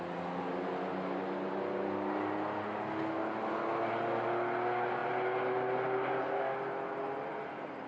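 Go-kart engines accelerating on the track, the pitch climbing steadily as they get louder, peaking about six seconds in, then fading away.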